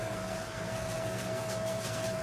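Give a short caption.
A steady machine hum with one high, unchanging whine from kitchen equipment running, with a few faint taps and clicks as gloved hands work on a bamboo mat and steel tray.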